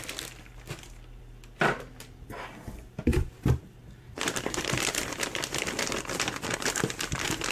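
A few light knocks of a cardboard box being handled and its lid lifted. About halfway in, steady crinkling of the plastic bag around a jersey starts as it is handled inside the box.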